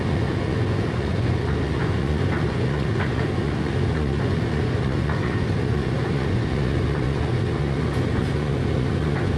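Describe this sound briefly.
Indesit IDC8T3 condenser tumble dryer running: a steady motor hum from the turning drum and fans, with now and then a faint tick.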